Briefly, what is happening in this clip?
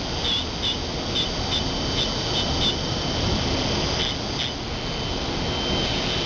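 Slow-speed dental handpiece spinning a green abrasive cup: a steady high whine that dips and wavers many times as the cup is pressed against a composite build-up on a model tooth, grinding down a high point of occlusion.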